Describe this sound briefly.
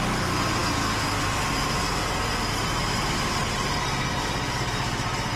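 Frontier OS27 bandsaw mill's petrol engine running steadily while its band blade cuts lengthwise through an ash log.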